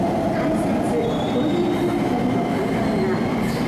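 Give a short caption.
Keikyu electric train running into the station platform and slowing to a stop, with a steady loud rumble of wheels and motors.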